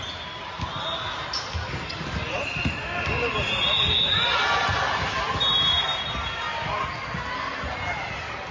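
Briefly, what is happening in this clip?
Volleyball gym in a large echoing hall: players' voices and shouts, short high sneaker squeaks on the hardwood court, and balls bouncing and being struck.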